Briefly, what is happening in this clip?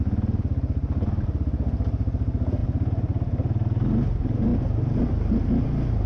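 CFMOTO 520S ATV's single-cylinder engine running at crawling speed, its revs rising and falling with the throttle, while the tyres crunch over loose stones and through shallow creek water.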